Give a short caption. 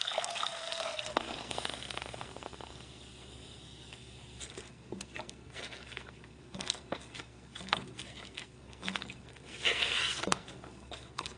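Water poured from a bowl into a large enamelled cast-iron pot.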